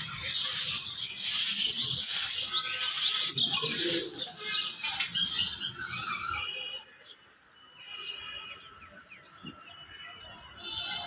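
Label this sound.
bird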